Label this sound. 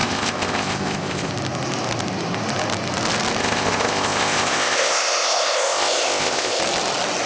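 race car engine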